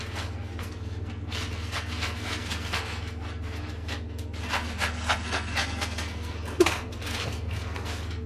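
Baking paper crinkling and rustling as it is unrolled, folded and torn into strips for lining a cake tin, with a sharp louder snap about six and a half seconds in. A steady low hum runs underneath.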